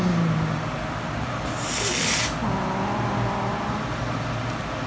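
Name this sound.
cat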